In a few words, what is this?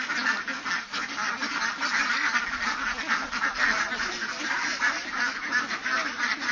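duck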